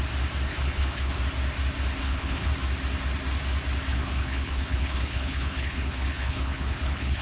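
Vehicle engine idling, a loud, steady low throb pulsing at an even rate of several beats a second.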